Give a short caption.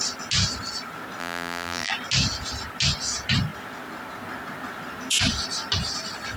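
Chalk tapping and scratching on a blackboard as numbers are written, heard as faint short ticks in small clusters with pauses between them.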